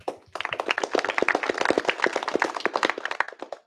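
Small audience applauding briefly: a dense patter of hand claps that starts about half a second in and dies away near the end.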